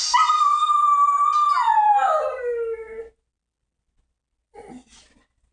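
Shetland sheepdog howling: the tail of one howl falls away, then a second howl is held on one high pitch for over a second before sliding down and fading out about three and a half seconds in.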